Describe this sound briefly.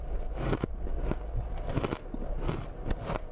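Freezer frost and hard ice being bitten and chewed: a dense, continuous run of crackling crunches.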